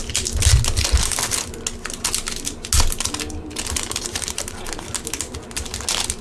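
Foil trading-card pack being torn open and its wrapper crinkling as the cards are slid out: an irregular run of crackles, loudest at the start and again about two and a half seconds in.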